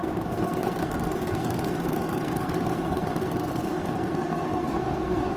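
Two-roll rubber mill running: a steady mechanical drone with a few faint steady whining tones.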